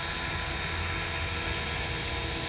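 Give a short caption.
Align T-Rex 450 Pro electric RC helicopter hovering low: the steady high-pitched whine of its electric motor and drivetrain over the rotor's rushing noise.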